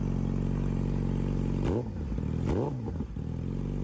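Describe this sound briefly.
Yamaha R6 inline-four engine idling steadily through its cut-down stock exhaust.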